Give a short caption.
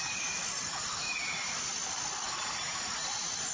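Forest ambience: birds calling, with rising whistled notes, repeated trills and chirps, over a steady high-pitched insect drone.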